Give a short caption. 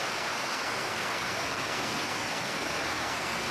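Heavy downpour: a steady rush of rain pouring onto the street and the awning.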